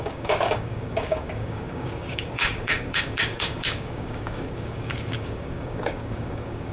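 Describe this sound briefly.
Hard plastic toys clicking as they are handled: a few sharp clicks as a toy suitcase is set down.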